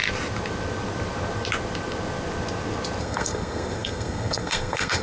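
Clear plastic blister tray being handled and turned, giving a few scattered faint clicks and crackles, then a quick run of louder clicks near the end.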